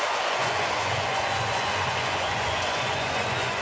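Baseball stadium crowd cheering steadily, the home crowd's reaction to a game-tying hit.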